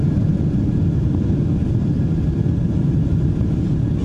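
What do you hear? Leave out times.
Cabin noise inside a Boeing 777-200 taxiing: a steady low rumble from the engines and airframe.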